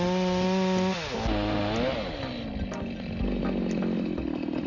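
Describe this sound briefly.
Two-stroke chainsaw running at high revs and cutting into an ash trunk, its pitch wavering and sagging as the chain loads up in the wood.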